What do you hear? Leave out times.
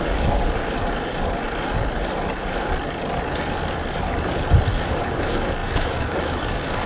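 Steady rush of wind and road noise from a road bike riding on asphalt, picked up by the bike's camera.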